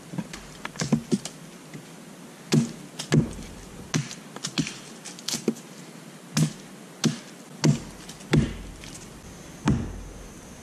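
Hatchet splitting thin pieces of wood against a log: a series of sharp wooden knocks, about a dozen, unevenly spaced, the loudest coming near the end.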